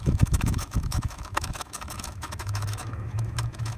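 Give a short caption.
Socket ratchet clicking in short irregular runs as a bolt is turned under a Honda Elite 250 scooter's transmission case.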